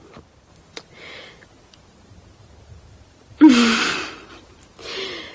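A woman sighs audibly, a short voiced start trailing off into a breath out, about two-thirds of the way in, with a softer breath out after it. A faint click about a second in.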